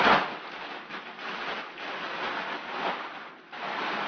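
Plastic packaging crinkling and rustling as a jacket is pulled open and out of its bag, with a loud crackle just after the start and further swells of rustling.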